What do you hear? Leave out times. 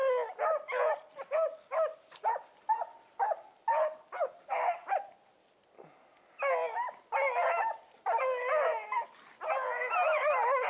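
A pack of rabbit dogs baying together while running a rabbit's track: many short, overlapping yelping bays.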